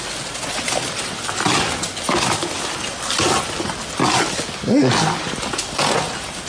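Young piglets, about four to five weeks old at weaning, giving short grunts and squeals about six times as they are driven along.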